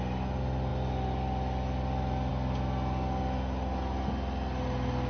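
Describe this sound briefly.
Toyota 5SDK5 skid steer loader's engine running steadily under load.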